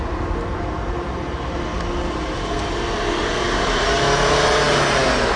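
Cars on the move: the steady engine and tyre noise of a moving car, with a louder swell about three and a half to four and a half seconds in as another car passes close by.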